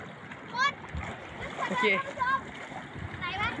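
Water splashing as people wade and slide through a shallow, fast-flowing stream, over a steady rush of running water.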